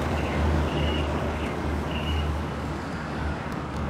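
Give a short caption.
Exhaust rumble of a 1984 Oldsmobile 98's 5-litre 307 V8 as the car drives away, slowly fading.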